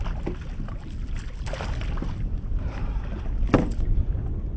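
Low rumble of wind and water around a small boat, with a few short knocks and clicks from handling the fishing gear; the sharpest click comes about three-quarters of the way in.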